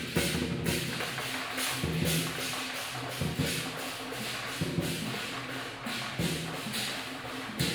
Zhongzheng District, Taipei - temple festivals
Traditional temple festivals, Through a variety of traditional performing teams, Binaural recordings, Zoom H6+ Soundman OKM II
Zhongzheng District, Taipei City, Taiwan, 16 November 2013